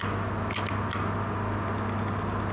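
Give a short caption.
A steady low hum and hiss.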